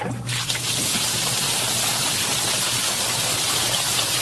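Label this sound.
sump pump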